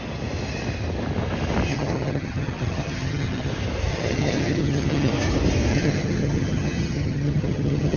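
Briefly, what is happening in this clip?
Double-stack intermodal well cars rolling past at close range: a steady rumble of steel wheels on rail.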